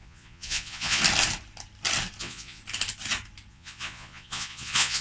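A foil crisp packet crinkling in short, irregular bursts as it is handled, passed between hands and crisps are taken out of it.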